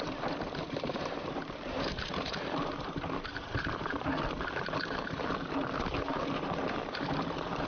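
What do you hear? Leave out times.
Votec 29er mountain bike rattling over a rough trail: continuous tyre noise with many quick, irregular knocks and clatters from the bike.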